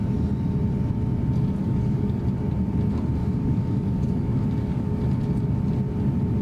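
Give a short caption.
Inside the cabin of an Airbus A350-900 taxiing: a steady, even drone from its Rolls-Royce Trent XWB engines at taxi power and the cabin air system, with a steady mid-pitched whine on top.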